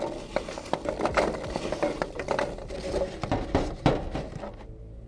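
Packing peanuts pouring from a cardboard box into a glass-walled case, a dense pattering rustle as they fall and pile up. The rustling thins out near the end as hands shift the peanuts while pushing toys in among them.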